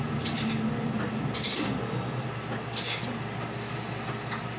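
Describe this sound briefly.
Diesel railcar running low and steady as it slows to a stop at a station, with four short sharp hisses.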